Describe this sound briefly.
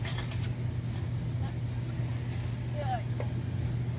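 A steady low mechanical hum, like a motor running, with a few light clicks.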